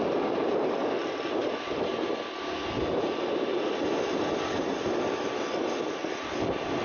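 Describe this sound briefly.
Boeing 777-300ER's twin GE90 turbofans at takeoff thrust: a steady, loud rush of jet noise with a faint steady whine, as the airliner rolls down the runway and lifts off.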